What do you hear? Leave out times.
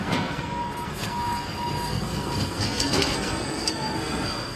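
Mechanical warehouse noise: a steady high whine over a noisy hum.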